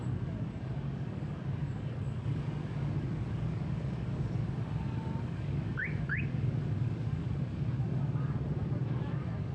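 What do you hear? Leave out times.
Slow street traffic of motor scooters and cars.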